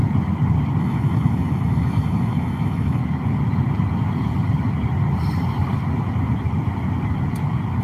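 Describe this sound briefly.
Road and engine noise of a moving Toyota car heard from inside its cabin: a steady low rumble of tyres and engine while driving in traffic.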